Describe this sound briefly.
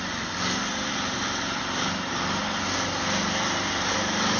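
Modified Farmall tractor engine running hard under load as it pulls a weight sled.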